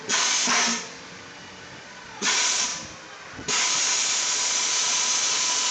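Rushing hiss of air from a foam-ball play cage's air-powered ball blowers, in three blasts: two short ones under a second each, then one of about three seconds, with a steady whistling tone through them.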